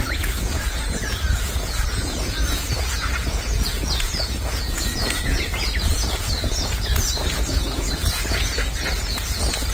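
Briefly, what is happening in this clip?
Small birds chirping in many short calls, over footsteps and a steady low wind rumble.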